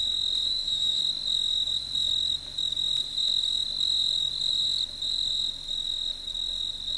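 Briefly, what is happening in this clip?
Vinyl record playing through a Luxman 5C50 preamplifier's phono stage: a steady, high, shimmering trill like chirping crickets, which starts abruptly, with a softer low pulsing underneath.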